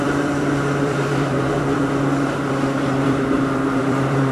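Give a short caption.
Hakone Tozan Railway Moha 1-class car's nose-suspended (tsurikake) traction motors and gears humming at a steady pitch, with wheel-on-rail noise, heard from inside the car.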